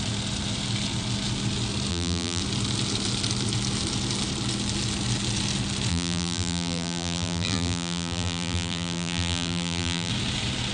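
Spaghetti and king prawns sizzling faintly in a frying pan as they are stirred through the sauce, with a single light utensil knock about seven and a half seconds in.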